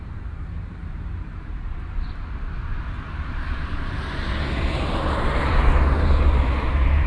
At the roadside, Traffic Sound
Germany, 11 May 2014, ~16:00